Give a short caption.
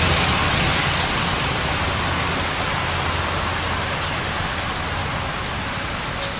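Road traffic with vehicle engines idling steadily.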